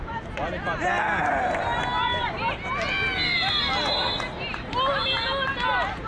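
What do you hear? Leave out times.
Women's voices shouting and calling out during play, many short high-pitched calls overlapping one another.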